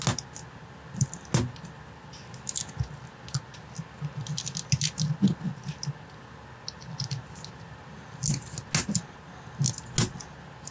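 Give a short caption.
Plastic LEGO-compatible building bricks clicking as they are pressed onto a model and handled.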